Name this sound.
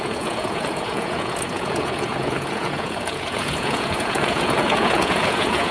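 rain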